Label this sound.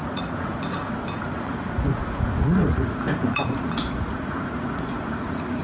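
cutlery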